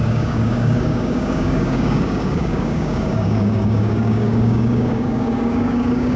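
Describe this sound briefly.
Car engine and road noise heard from inside the cabin while driving at speed: a steady loud drone, with a low engine note that comes and goes and slowly rises in pitch.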